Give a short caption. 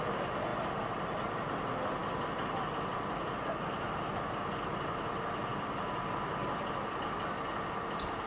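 Class 218 diesel locomotive's MTU 4000 engine idling steadily while the locomotive stands still, with voices in the background.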